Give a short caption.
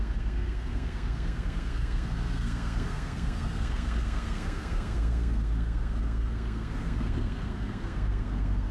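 City road traffic: cars passing on a snowy street, a steady low rumble of engines and tyres.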